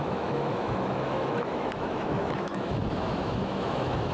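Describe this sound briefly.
Steady wash of Baltic Sea surf breaking on a sandy beach, mixed with wind blowing over the microphone.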